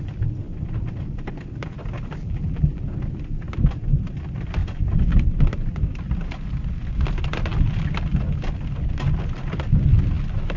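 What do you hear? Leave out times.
Raindrops tapping on an RV roof.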